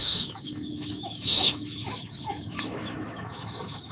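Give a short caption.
A flock of ducklings peeping, a steady chorus of small high calls.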